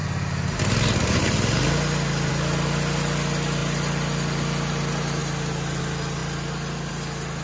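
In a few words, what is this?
sawmill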